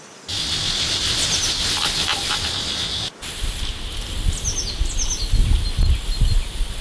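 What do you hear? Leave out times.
Insects buzzing and chirping.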